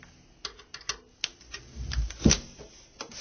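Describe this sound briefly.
Irregular metallic clicking and rattling of a banjo's bracket hooks, nuts and tightening wrench as the pot is turned and the hooks tightened to draw the skin head down, with a few heavier knocks.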